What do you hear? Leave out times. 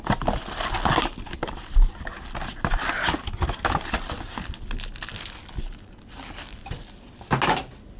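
A sealed trading-card box being opened and its foil card packs handled and torn open.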